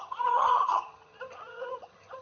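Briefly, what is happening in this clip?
Newborn baby crying.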